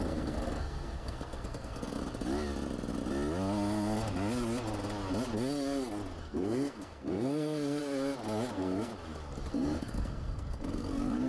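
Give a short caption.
KTM EXC 300 two-stroke single-cylinder enduro engine being ridden.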